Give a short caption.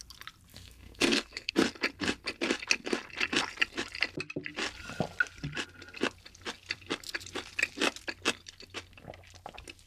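Close-miked ASMR eating sounds: a person chewing a mouthful of black bean instant noodles with dense, wet mouth clicks.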